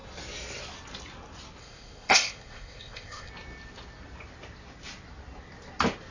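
A cooked bone knocked against a metal plate to make the marrow drop out: one sharp clack about two and a half seconds in, then a quick run of sharp knocks near the end.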